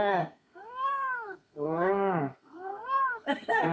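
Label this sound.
cat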